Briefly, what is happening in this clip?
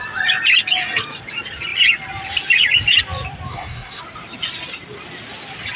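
Small cage birds, java sparrows and budgerigars, chirping and calling with scattered short high notes and a few rising whistles, plus some brief wing flutters.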